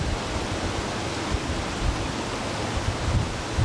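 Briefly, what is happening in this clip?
Steady outdoor noise like wind on the microphone.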